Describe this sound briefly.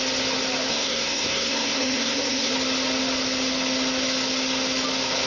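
LNER A4 Pacific steam locomotive standing at rest, with a steady loud hiss of steam and a steady hum under it.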